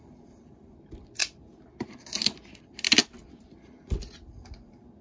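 Cardboard and plastic packaging of a trading-card box being handled: a handful of short rustles and clicks, the loudest about three seconds in.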